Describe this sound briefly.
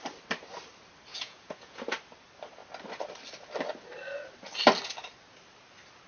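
Scattered clicks, knocks and rustles of small objects being handled and moved about while someone rummages for a ruler.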